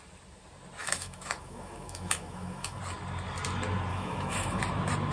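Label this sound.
palette knife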